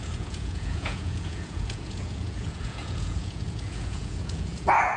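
Egg-dipped bread frying in a pan: faint crackling over a steady low noise, with one short, louder sound under half a second long near the end.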